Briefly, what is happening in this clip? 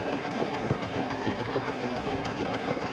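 Steady, loud mechanical din of a steam-powered sawmill: the stationary steam engine and its big flywheel running while a circular saw cuts through logs.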